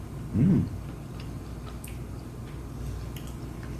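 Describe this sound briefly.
Two people quietly chewing soft no-bake cookie dough balls, with faint small wet mouth clicks.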